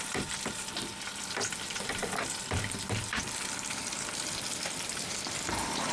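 Fish frying in a pan: a steady sizzle with scattered sharp crackles and clicks.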